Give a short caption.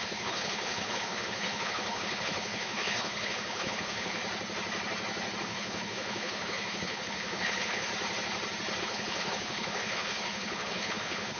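Sawmill band saw running and ripping rough planks of raw timber lengthwise: a steady, unbroken mechanical din with no pauses.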